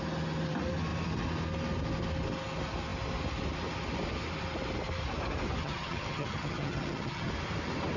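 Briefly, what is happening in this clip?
Bobcat T770 compact track loader's 92 hp Doosan diesel running as the machine drives and turns on rubber tracks.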